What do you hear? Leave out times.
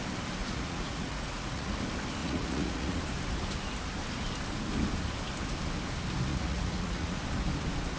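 Steady rain hissing, with low thunder rumbling beneath it in several swells.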